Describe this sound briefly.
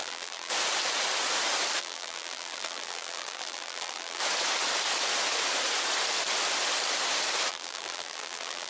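Steady rushing of a waterfall and the white-water river below it, an even hiss-like noise with little bass.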